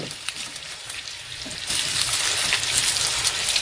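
T-bone steak frying in butter in a pan, a steady sizzle with crackles that grows clearly louder about two seconds in. A few faint clicks come before it.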